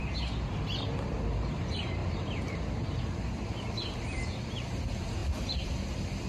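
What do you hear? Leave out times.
Birds chirping outdoors.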